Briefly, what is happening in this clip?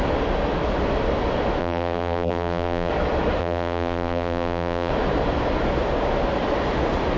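Steady roar of rushing, cascading water, even and unbroken throughout.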